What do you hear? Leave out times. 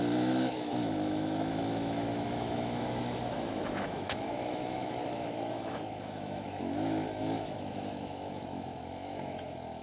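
Suzuki dirt bike engine under way, its revs climbing and dropping back again and again as the rider accelerates and backs off.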